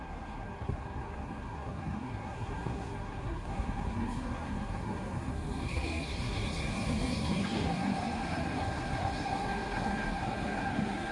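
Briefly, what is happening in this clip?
Diesel multiple units at a station platform.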